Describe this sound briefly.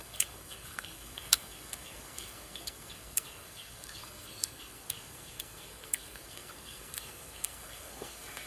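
Knife chopping into the heart of a felled palm trunk.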